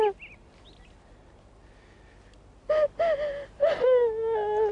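A young woman crying: a short sob at the start, then after a pause two long, wavering crying wails from about three seconds in.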